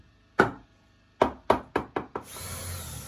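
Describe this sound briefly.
Hammer striking a wooden pallet-board brace about a dozen times in quick, uneven groups, knocking it into a cupboard frame.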